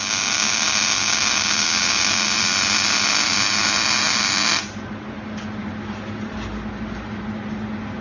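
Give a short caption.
MIG welding arc running on steel square tubing in three runs.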